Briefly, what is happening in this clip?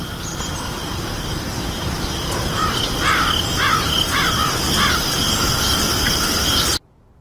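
Crickets and other insects chirring in a steady pulsing rhythm, growing gradually louder.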